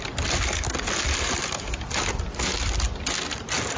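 Sheet of brown paper crinkling and rustling in irregular bursts as it is handled over a hive box.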